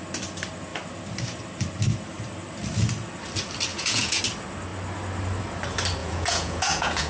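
Clicks and light tapping from desoldering a relay off an air-conditioner fan control board, with two loud snaps of a spring-loaded desoldering pump about six seconds in. A low steady hum sits underneath.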